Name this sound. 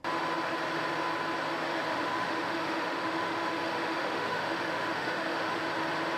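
milling machine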